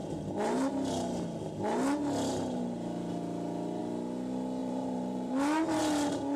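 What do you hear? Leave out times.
A C6 Corvette's LS2 V8 barks out through its quad-tip exhaust in a series of short throttle blips. Each blip sends the pitch up and straight back down, and the engine settles into a lumpy idle in between.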